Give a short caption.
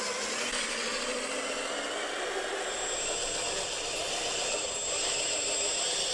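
Electric motor and drivetrain of a 1/10-scale RC crawler (a scale Jeep Cherokee XJ) whining as it drives over dirt. The pitch rises and falls with the throttle.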